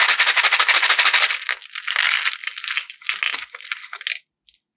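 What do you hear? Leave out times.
Small round hard candies pouring out of a glass jar into a ceramic dish of candies, a dense clattering rattle as they tumble against glass and each other.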